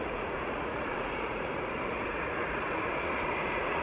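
Airbus A350-900's Rolls-Royce Trent XWB jet engines running as a steady hiss and rush, growing slightly louder over a few seconds.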